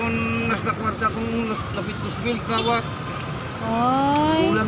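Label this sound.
string instrument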